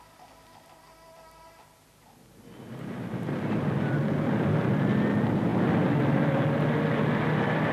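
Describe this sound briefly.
City street traffic noise: the steady, dense sound of buses and cars running.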